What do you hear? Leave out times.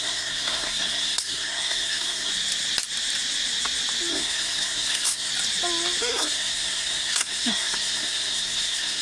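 A steady, high-pitched drone of jungle insects.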